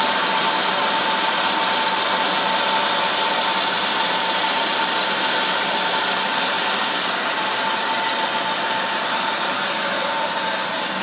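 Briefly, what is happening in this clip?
Lilian SBM-5V CNC turret milling machine running a program.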